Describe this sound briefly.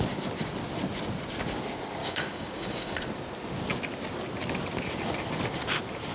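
Small brass wire brush scrubbing a carburetor float bowl: faint, irregular scratching strokes.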